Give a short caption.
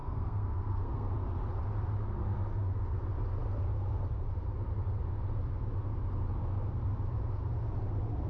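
Freeway traffic passing in the adjacent lanes: a constant rush of tyre and engine noise over a heavy low rumble, heard from the shoulder of a multi-lane highway.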